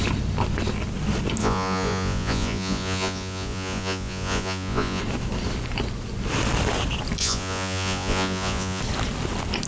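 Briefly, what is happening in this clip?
Close-miked mouth sounds of a man biting and chewing food, picked up by a lapel microphone on his shirt: many small scattered clicks.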